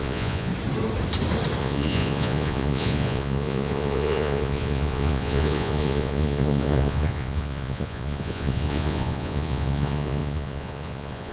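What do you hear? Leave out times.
Norfolk Southern intermodal train's double-stack container well cars rolling past: a steady rumble of steel wheels on the rails.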